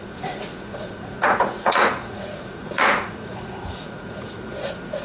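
A ceramic plate clinking, three sharp knocks with a short ring, as hands rub salt into a whole fish lying on it.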